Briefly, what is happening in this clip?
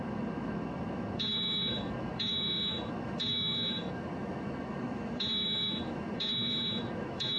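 Simulated fire alarm tone for Edwards 757 speaker strobes sounding the temporal-three evacuation pattern.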